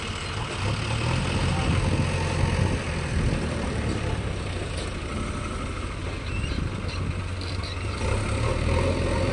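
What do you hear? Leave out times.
Heavy diesel engines of a JCB 3DX backhoe loader and a Tata tipper truck running with a steady low drone.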